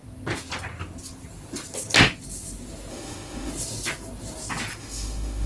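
Wooden pattern-drafting rulers being handled and laid on pattern paper: faint paper rustling and light taps, with one sharp tap about two seconds in.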